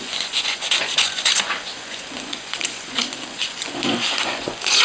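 Scissors cutting open a sticker packet, with the wrapper crinkling in short crisp bursts; louder crinkling and snipping near the end.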